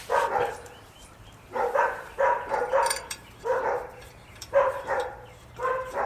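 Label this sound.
dog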